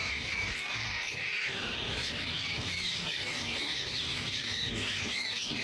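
Caged lorikeets screeching and chattering, many shrill calls overlapping without a break.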